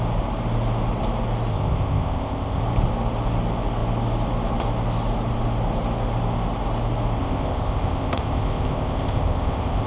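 Steady low motor hum with no change in pitch. Over it, a soft swish repeats about every three quarters of a second, and there are a few faint ticks.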